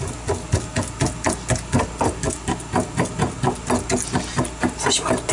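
A metal fork repeatedly stabbed into raw chicken breast, its tines clicking against the plastic cutting board underneath at about three or four strokes a second. The meat is being pricked all over so the seasoning soaks in.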